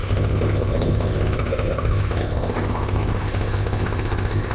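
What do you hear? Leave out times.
Diesel engine idling steadily.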